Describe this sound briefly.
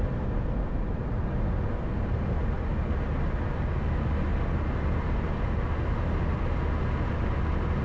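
Steady road and engine noise of a car cruising at highway speed, heard from inside the cabin as a constant low rumble with no changes.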